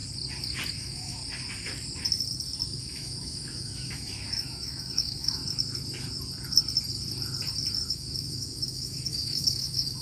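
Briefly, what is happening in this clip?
Steady chorus of crickets and other insects, an even high-pitched trill with faint scattered ticks.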